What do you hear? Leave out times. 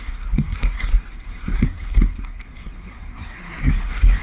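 Specialized Big Hit downhill mountain bike bumping fast over a rocky trail, heard from a helmet camera: irregular low thumps and rattles of the frame and suspension over rocks, in clusters, over a steady rush of wind.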